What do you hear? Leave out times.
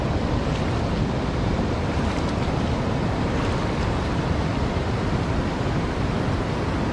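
Steady rushing of river water spilling over a weir and rocky cascades.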